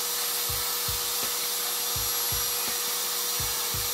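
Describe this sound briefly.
Genmitsu 710W trim router running free at its speed-6 setting, a faint steady whine over a hiss, with soft low thumps at irregular intervals.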